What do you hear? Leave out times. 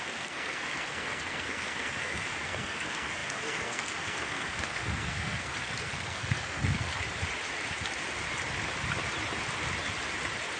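Steady rain falling on bare ground, puddles and tree leaves, an even hiss.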